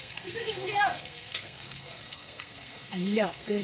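Crab pieces frying in oil in a metal kadai over an open wood fire, a steady sizzle throughout. A single sharp click comes about halfway through, and voices call out briefly early on and again near the end.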